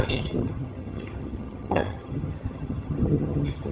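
Metal spoon and chopsticks clinking against a stainless pot and dishes while rice is scooped out: a few scattered light clinks.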